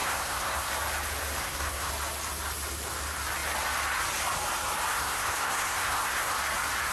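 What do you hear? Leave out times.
Pressure-washer jet spraying water across a foam-covered rug, a steady hiss that swells and eases as the spray sweeps back and forth, with a low steady hum underneath.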